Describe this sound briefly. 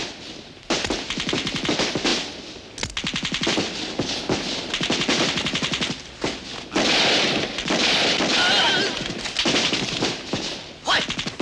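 Heavy battle gunfire on a film soundtrack: long, near-continuous bursts of rapid machine-gun and rifle fire, with a few brief lulls.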